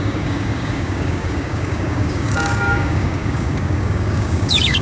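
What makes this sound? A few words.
budgie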